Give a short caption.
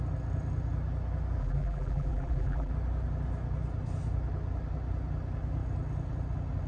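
Inside the cab of a 2024 Kenworth T680 semi truck while driving: a steady low engine rumble with road noise.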